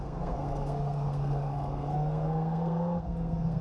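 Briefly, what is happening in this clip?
Dodge Viper GTS race car's V10 engine heard from inside the cabin, revving up under acceleration and dropping back off the throttle again and again.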